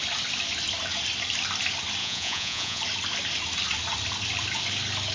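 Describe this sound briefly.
Water pouring steadily from a barrel filter's outlet pipe into a shallow fish pond, splashing on the surface.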